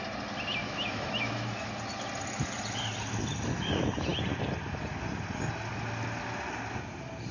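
Diesel engine of a heavy eight-wheeled dump truck running steadily as the truck crawls slowly over uneven ground. The sound cuts off abruptly near the end.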